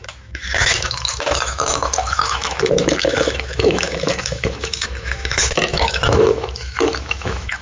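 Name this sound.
chocolate shell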